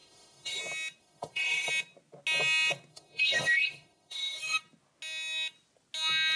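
Homemade fire alarm panel's buzzer sounding in pulses, about one half-second buzz each second.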